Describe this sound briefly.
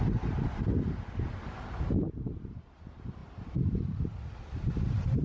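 Wind buffeting a phone microphone outdoors.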